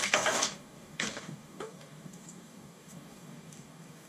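A crankbait's retail packaging being opened by hand: a short burst of rustling and crinkling at the start, two briefer crinkles within the next second, then faint light ticking as the lure is taken out and handled.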